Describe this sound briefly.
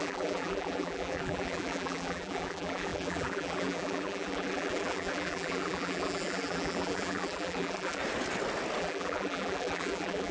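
Steady rattle and rumble of a fat bike riding over packed snow, picked up by a camera mounted on the bike: fat tyres on the snow, with the bike and mount shaking over the bumps in a constant dense clatter.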